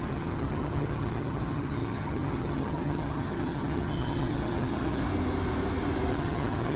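Engine and road noise heard from inside a moving auto-rickshaw's open cabin, running steadily, with city traffic and a bus close ahead.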